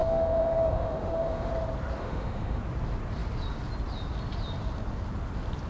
Thákurova, Praha, Czechia - (92 BI) Atmopshere
Binaural atmosphere recording taken on Tharukova street.
Recorded with Soundman OKM + Zoom H2n
Praha, Česko, 28 January 2017, 10:45